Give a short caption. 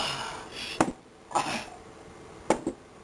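A person coughing after a drink, two short coughing bursts, with a few sharp knocks in between.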